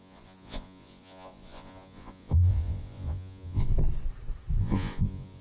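Microphone handling noise: a sudden low thump about two and a half seconds in, then a low rumble with several sharp clicks and knocks.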